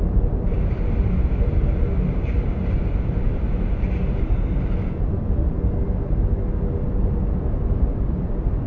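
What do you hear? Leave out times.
Sound-designed hyperspace ambience of a Venator-class Star Destroyer's bridge: a steady low rumble and hum.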